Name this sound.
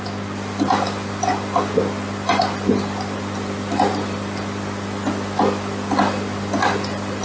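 computer mouse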